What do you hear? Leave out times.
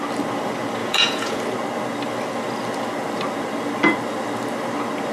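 Four light clinks of a metal spoon against a glass dish and ceramic plate as chili-oil-dressed shredded chicken and green onion is spooned out.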